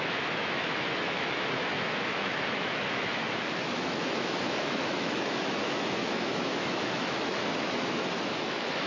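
Whitewater of the Lammer river rushing through a narrow rock gorge: a steady, even rushing of water.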